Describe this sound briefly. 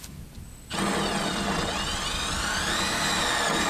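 Power drill driving screws into the strapping on a gutter downpipe.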